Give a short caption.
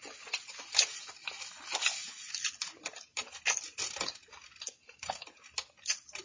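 Close-up eating sounds: crispy fried chicken being bitten, torn off the bone and chewed, a run of irregular crunches and crackles.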